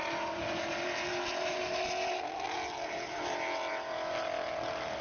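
Engine noise: a steady drone of several held tones under a rushing noise, swelling briefly about two seconds in.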